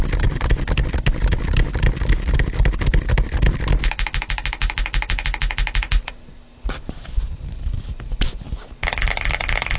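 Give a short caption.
Typing on a GAS67 mechanical keyboard in several builds, one after another. First Akko CS White switches under ABS doubleshot Cherry-profile keycaps, in short bursts of keystrokes with pauses.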